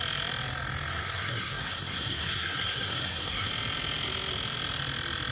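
Steady outdoor background noise by a road: a low hum under an even hiss, with no distinct event standing out.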